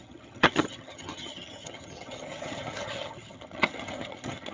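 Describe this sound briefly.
Large pot of chopped pig feed boiling over a wood fire and stirred with a wooden spoon: a steady hiss of cooking, with a few sharp knocks of the spoon and pot.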